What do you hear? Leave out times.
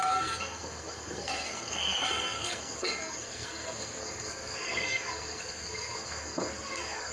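Crickets chirping at night in a faint, steady, high-pitched chorus, with a few soft knocks now and then.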